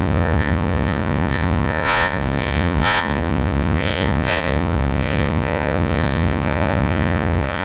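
A woman breathing heavily, with sharp intakes of breath about two and three seconds in and a few smaller ones after, over a steady low rumble.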